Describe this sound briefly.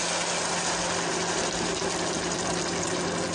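Blended tomato sauce poured through a metal mesh strainer into a hot pan of fried onions, sizzling and splashing as it hits the oil; the hiss slowly dies down.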